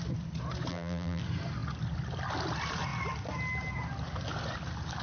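Kayak paddle splashing and churning through a dense mat of water hyacinth, with water trickling and leaves rustling, and one sharp knock about three seconds in.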